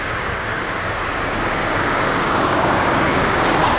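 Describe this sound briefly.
Low, steady rumble of the BB 69000 diesel-electric freight locomotives hauling the heavy convoy in the distance.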